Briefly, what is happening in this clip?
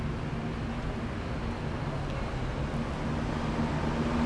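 Street traffic.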